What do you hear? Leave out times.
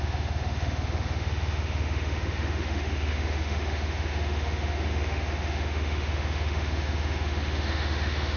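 Tractor engine running steadily, driving a belt-driven threshing machine whose drum and pulleys are turning.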